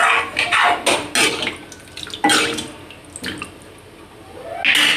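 Water poured into a kadai of potato-and-masala gravy, splashing in a few uneven gushes, the loudest near the end. The water is added so the potatoes soften.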